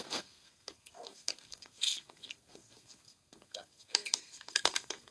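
Pretend eating sounds: short crunching, chomping clicks as a toy pony is played eating ice cream, with a cluster of sharp clicks near the end.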